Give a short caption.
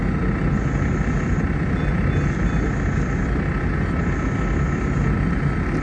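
Steady hum and hiss of hospital room equipment.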